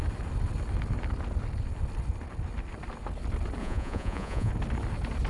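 Wind noise on the microphone of a camera on a mountain bike riding down dirt singletrack, a steady low rumble. Scattered small clicks and rattles come from the bike's tyres and frame over the trail.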